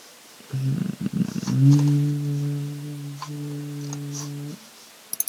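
A man's low, drawn-out hum of hesitation ("hmmm"), held on one pitch for about three seconds, followed near the end by a few faint computer mouse clicks.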